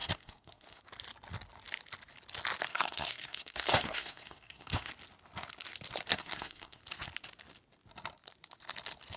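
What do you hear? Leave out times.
Packaging being handled, torn open and crinkled by hand. A few sharp knocks come first.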